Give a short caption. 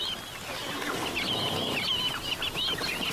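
A flock of sandgrouse calling in flight: a dense chatter of short, wavering calls.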